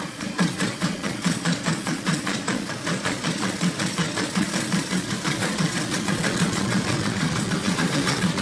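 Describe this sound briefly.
Homemade electric-motor-driven magnet engine prototype running: its rocking arm, crank linkage and flywheel clatter and knock in a rapid, regular rhythm.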